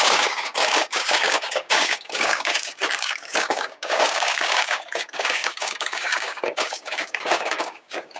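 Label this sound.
aluminum foil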